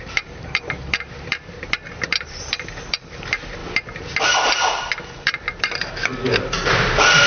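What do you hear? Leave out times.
Rapid, irregular metallic clicks and taps of hand tools on a turbocharger's vacuum actuator rod as it is threaded on loosely by hand.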